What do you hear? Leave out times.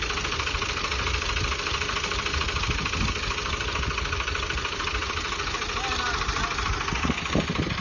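Diesel tractor engine running steadily under load as it pulls a ridging implement through tilled soil to build a field bund.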